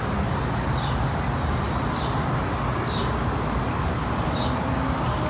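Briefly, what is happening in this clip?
Outdoor ambience of small birds chirping in short, high notes scattered throughout, over a steady low background rumble.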